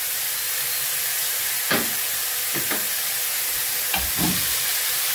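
Carrots, mushrooms and onion sizzling in a frying pan, a steady frying hiss, with a few short knocks about two to four and a half seconds in as mixed seafood is tipped in from a bowl.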